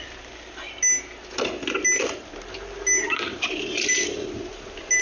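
Inside a car moving slowly along a bumpy wet dirt road: a faint steady hum with several sharp knocks and rattles from the body jolting over the ruts, and faint short high beeps recurring every second or so.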